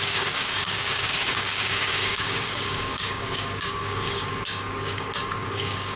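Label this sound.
frying pan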